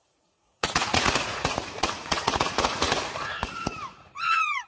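Firecrackers going off in a fast, dense string of sharp bangs for about three seconds after a near-silent start. Near the end come two whistling tones that slide down in pitch.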